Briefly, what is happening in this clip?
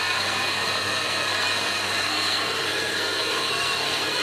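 Newly fitted single-phase electric motor on a Wadkin Bursgreen cabinet table saw, on a test run, turning the saw arbor through a belt and new pulley. It runs steadily with a constant mains hum.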